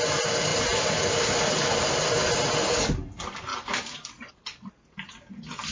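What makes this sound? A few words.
water tap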